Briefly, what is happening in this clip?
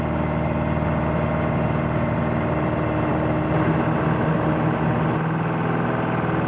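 Piper PA-28's piston engine and propeller running steadily, heard from inside the cabin as the plane rolls along a snowy ice runway.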